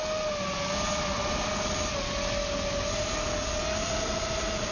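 Small multirotor drone's motors and propellers whining steadily, one pitched hum whose pitch wavers slightly, over a constant rushing noise.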